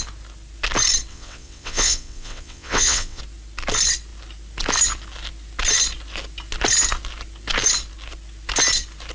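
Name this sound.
knocking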